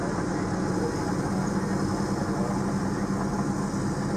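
Heavy diesel engines of an 850 crawler dozer and a loaded Peterbilt log truck working hard as the dozer tows the truck up a muddy grade, a steady heavy drone.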